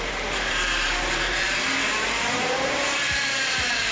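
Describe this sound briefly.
Kia Sportage's A6MF1 six-speed automatic transmission running in gear with the engine.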